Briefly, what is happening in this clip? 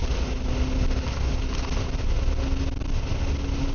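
Volvo B10TL double-decker bus with a Volvo D10A 9.6-litre diesel engine running at steady speed, heard from inside on the upper deck: a loud continuous low rumble of engine and road with a steady whining tone over it.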